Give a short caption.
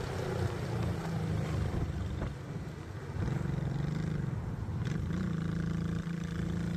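Motorcycle on the move at road speed: wind rushing over the microphone behind the windscreen.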